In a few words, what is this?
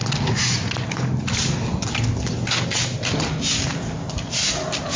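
footsteps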